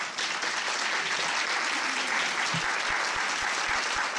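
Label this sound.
applause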